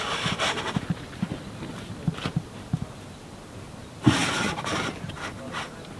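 Heavy canvas of a swag being handled and pulled over its frame: two bursts of rustling cloth, each about a second long, near the start and about four seconds in, with light knocks and clicks between.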